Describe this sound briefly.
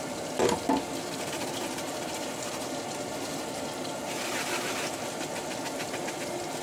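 Kitchen tap running into a stainless-steel sink while dishes are washed.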